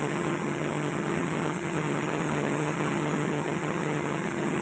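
Steady, even drone of running ship's machinery, with no separate knocks or clicks from the hand-worked press.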